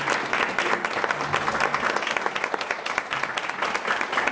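Applause: many people clapping their hands steadily, a dense patter of claps without pause.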